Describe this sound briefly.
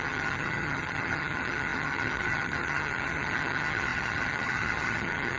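Passenger train running at speed, heard from inside a carriage: a steady rumble of wheels on the rails with a constant high whine running through it.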